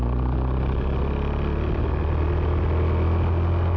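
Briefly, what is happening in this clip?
Racing kart engine recorded onboard, running continuously with its pitch rising and falling again and again as the kart accelerates and lifts.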